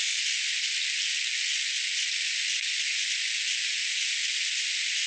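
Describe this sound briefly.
Water spattering or trickling into a shallow bird bath: a steady, fine crackling hiss with a few small clicks and no breaks.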